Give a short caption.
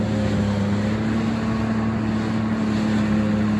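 Jet ski engine running steadily at speed.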